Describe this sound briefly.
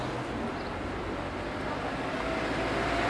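City street traffic noise.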